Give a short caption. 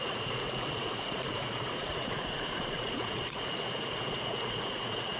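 Small mountain stream running over stones and a low cascade: a steady rush of water.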